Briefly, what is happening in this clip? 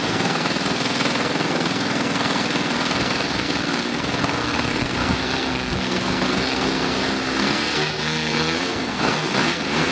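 O.S. 33 cc gasoline engine of a large model aerobatic plane, fitted with a canister muffler, running on a ground run-up stand.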